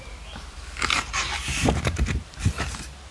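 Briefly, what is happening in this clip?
A photobook page being turned by hand.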